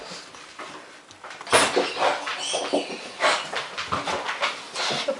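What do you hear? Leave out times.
Pet dogs moving about close by, with a person's voice talking to them and scattered knocks and clatter.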